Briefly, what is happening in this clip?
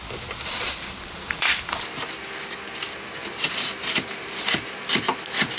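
Sheet-metal access-door frame being handled and fitted into a duct-board opening, its tabs bent over by hand: scattered light clicks and taps.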